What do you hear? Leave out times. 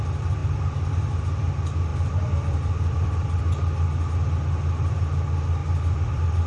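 Tugboat's diesel engines running steadily under moderate power while pushing a barge ahead, heard as a deep, even drone from inside the wheelhouse.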